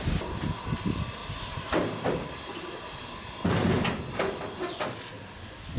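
Knocks and metallic rattles on a sheet-steel gate and its sliding bolt latch: a string of separate clanks, the loudest about three and a half seconds in.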